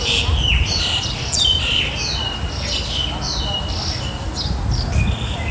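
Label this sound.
birds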